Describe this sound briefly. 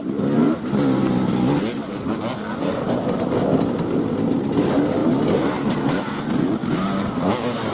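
Enduro dirt-bike engines revving up and down in repeated bursts as riders work their bikes up and over a wooden box obstacle. Several engines are heard at once, their pitch rising and falling throughout.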